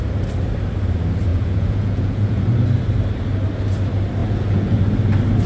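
Steady low hum of room noise inside a large hangar, with a few faint light ticks.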